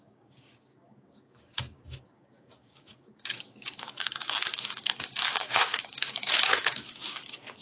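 A trading-card pack wrapper being torn open and crinkling for about four seconds, starting around three and a half seconds in; before that, a few light clicks and two soft taps as the cards are handled.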